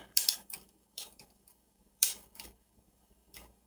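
Side cutters snipping the excess wire leads off freshly soldered transistors on a circuit board: a series of short, sharp snips at irregular intervals.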